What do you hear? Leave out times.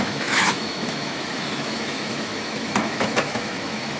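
Steady fan hum of a cryo body-contouring machine running.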